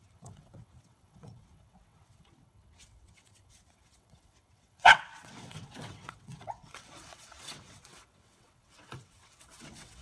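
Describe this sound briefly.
Young dogs barking.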